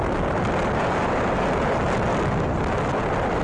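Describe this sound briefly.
Steady wind noise buffeting the microphone of a moving Yamaha Mio Sporty automatic scooter, with the scooter's running and road noise beneath it.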